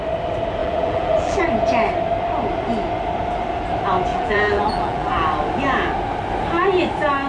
Zuoying - Broadcast Message
Kaohsiung Mass Rapid Transit, from Ecological District Station to Houyi Station, Sony ECM-MS907, Sony Hi-MD MZ-RH1
高雄市 (Kaohsiung City), 中華民國, 29 March 2012, 16:07